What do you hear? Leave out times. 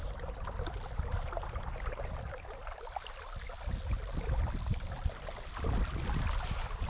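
Wind buffeting the phone's microphone in gusts over the rush of river water.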